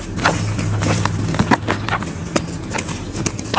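Hands crushing and crumbling lumps of dry mud, a dense, irregular run of crunches and crackles with a few sharper snaps as pieces break apart.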